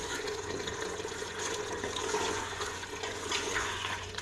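Wooden spoon stirring and scraping mutton in an aluminium pot over a steady hiss of cooking; the meat's water has cooked off and it is nearly tender.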